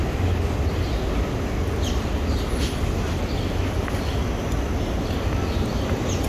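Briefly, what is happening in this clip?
City street ambience: a steady low rumble of traffic, with small birds chirping repeatedly in short, high, falling notes.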